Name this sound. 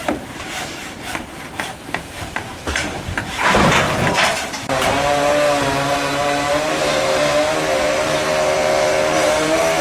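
demolition, truck engine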